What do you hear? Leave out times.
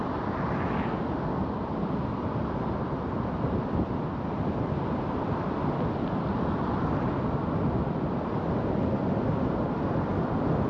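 Steady road noise of a car driving: tyres and engine running continuously, with a few brief swells of passing traffic.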